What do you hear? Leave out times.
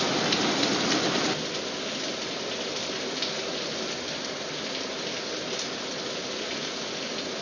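Heavy tropical-storm rain.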